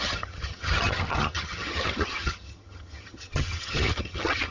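Rustling of a fabric backpack being opened and rummaged, then a heavy thud about three and a half seconds in as a brick comes out and is set down, followed by more rustling and light knocks.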